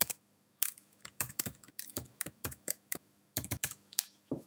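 Typing on a computer keyboard: quick, irregular runs of key clicks with short pauses between them, stopping shortly before the end.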